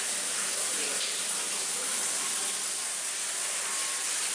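Steady rush of flowing or splashing water, with faint voices behind it.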